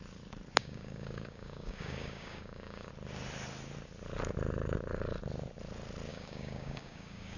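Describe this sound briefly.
Domestic cat purring steadily, its rumble pulsing in a regular rhythm, with fur rubbing against the phone's microphone.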